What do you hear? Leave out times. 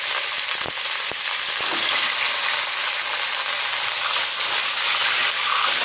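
Sliced beef omasum dropped into hot oil with garlic and ginger in a wok.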